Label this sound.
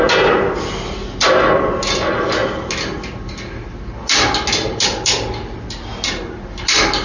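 chain hoist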